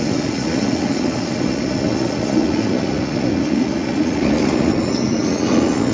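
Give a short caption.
A loud, steady, deep rumble from the soundtrack of a projected lava-cave film.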